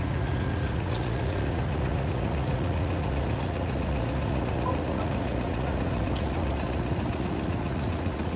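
An engine idling steadily, a low even hum that eases a little in the second half.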